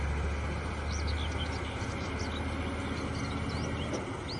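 Heavy truck's diesel engine running steadily with a low rumble as it hauls a Caterpillar excavator on a lowboy trailer. Birds chirp several times over it.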